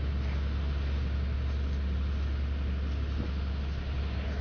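A vehicle engine running steadily, heard as an even, deep rumble.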